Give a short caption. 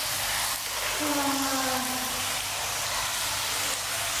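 Hot-spring water pouring steadily from a wooden spout into a bath, a continuous splashing hiss.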